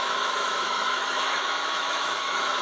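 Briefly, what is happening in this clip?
Lidl Parkside mini lathe's motor running while a chisel scrapes the spinning wooden workpiece, its whine wavering up and down in pitch as the tool bears on the wood.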